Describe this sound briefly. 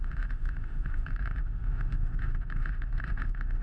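Off-road vehicle engine running steadily as it drives along a flooded, muddy trail.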